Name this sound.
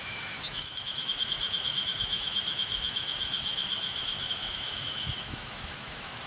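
outdoor ambience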